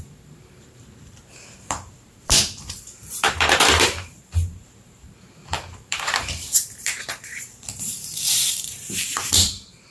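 Diamond painting supplies being handled: small resin drills and plastic tray or packaging giving a sharp tap about two and a half seconds in, then irregular bursts of rattling and crinkling, with another sharp click near the end.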